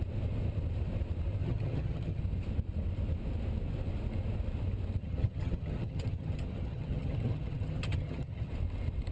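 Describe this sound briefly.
Airliner flight-deck noise through touchdown and landing rollout.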